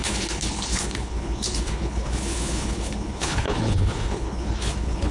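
Blue painter's tape being handled: a strip torn from the roll and pressed down onto a plastic stencil, with light rustles and clicks and a soft thump about three and a half seconds in.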